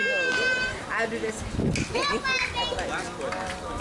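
Several people's voices calling out and chattering at the ballfield, opening with a long high-pitched yell, too jumbled to make out words.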